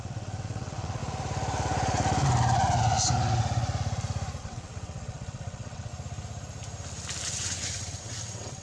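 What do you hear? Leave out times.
A motor vehicle passing by.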